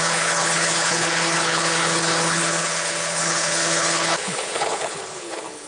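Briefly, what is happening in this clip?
Festool orbital sander running against the fiberglass edges of a bow limb.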